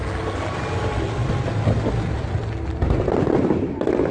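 Fireworks going off: a steady hiss, then a little over two and a half seconds in, a quick run of sharp bangs and crackles.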